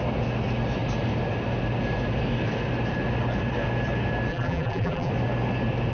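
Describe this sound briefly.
Cabin noise of a Taiwan High Speed Rail 700T electric train running at speed, heard from inside the passenger car: a steady rumble with a low hum and a faint, thin high whine.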